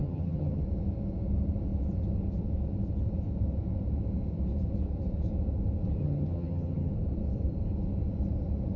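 Cabin noise of a Boeing 737-900 standing still with its CFM56-7B jet engines idling: a steady low rumble with a faint high whine, heard from inside the cabin.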